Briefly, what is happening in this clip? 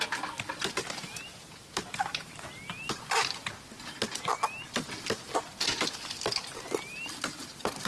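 Cork being stripped by hand from a cork oak: irregular sharp knocks and cracks of axe blows and bark being prised loose, with a few short rising chirps in between.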